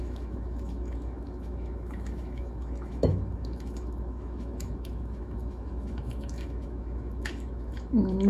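Thick blended marinade poured over raw chicken in a glass bowl and squished into the meat by hand, with small wet clicks and a knock about three seconds in. Near the end a cat gives one long meow that rises and then falls, the loudest sound here.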